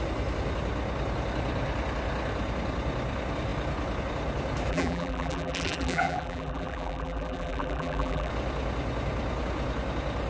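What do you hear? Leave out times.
Crawler excavator's diesel engine running steadily while the boom is lowered.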